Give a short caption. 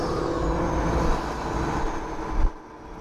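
Detroit Diesel engine of a Freightliner semi-truck, heard inside the cab, pulling away through repeated gear changes on a 13-speed manual transmission.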